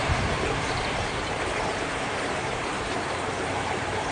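Container freight train receding into the distance after passing: its fading wheel-on-rail noise, an even hiss that slowly dies away.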